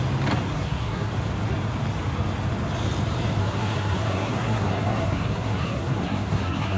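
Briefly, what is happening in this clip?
Boat engine idling: a steady low rumble.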